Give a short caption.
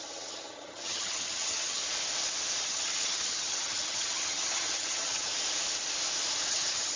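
Plasma torch of a portable CNC cutting machine cutting steel plate: a loud, steady hiss.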